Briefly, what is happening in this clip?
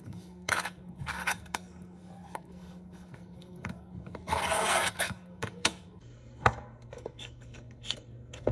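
Kitchen knife cutting pineapple on a plastic cutting board: a run of sharp knocks as the blade meets the board. Later the chunks are scraped off the board into a plastic storage container.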